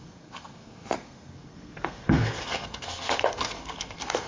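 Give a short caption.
Folded cardstock dials of an origami combination lock being turned by hand: a run of dry paper clicks, scrapes and rustles.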